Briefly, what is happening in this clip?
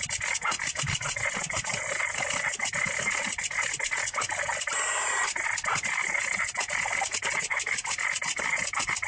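Small CNC pen plotter running: its stepper motors drive the pen head in quick short moves with dense rapid ticking and brief high whines now and then, while the ballpoint pen scratches across paper.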